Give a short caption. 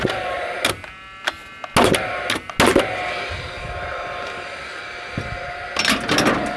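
Paslode XP cordless framing nailer, combustion-driven by a fuel cell and battery, firing nails through a 2x4 brace into wooden truss chords.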